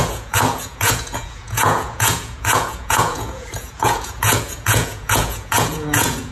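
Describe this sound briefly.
A cleaver slicing lemongrass stalks into thin rounds on a wooden cutting board.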